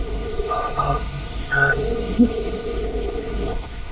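Cisco IP softphone: a steady tone cut short by keypad touch-tones, three short two-note beeps, then a steady ringing tone for nearly two seconds as the test number is called.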